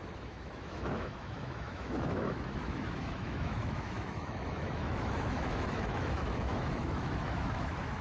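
Wind buffeting the microphone outdoors: a steady rushing noise with two stronger gusts about a half and one and a half seconds in, growing a little louder.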